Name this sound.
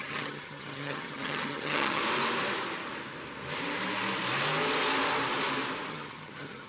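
monster truck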